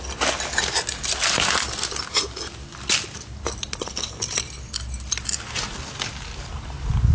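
Dry leaves, straw and soil crackling and rustling under a hand that digs into a buried, broken clay pot. The crackling is densest in the first few seconds and thins out to scattered crackles later.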